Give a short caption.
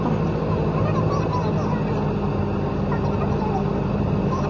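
Steady low engine and road hum of a car moving slowly through city traffic, heard from inside the cabin.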